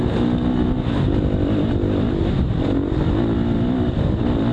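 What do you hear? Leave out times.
Off-road motorcycle engine, heard from the rider's helmet, revving up and dropping again and again as the rider shifts gears and opens and closes the throttle.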